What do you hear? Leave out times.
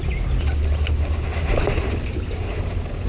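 Scattered sharp clicks and knocks from a baitcasting rod and reel being handled and cast.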